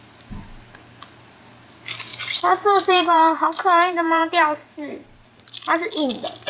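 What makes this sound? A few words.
plastic wrapper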